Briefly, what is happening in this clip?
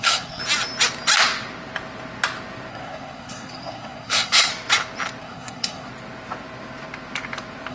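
Cordless power tool run in short bursts of rapid clicking as the transmission pan bolts are snugged up one after another, with scattered single clicks between the bursts. A faint steady hum runs underneath.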